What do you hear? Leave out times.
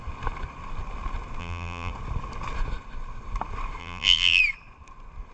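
Mountain bike descending a dirt forest trail at speed: wind rushing over the camera microphone, with tyre noise and knocks and rattles from the bike over bumps.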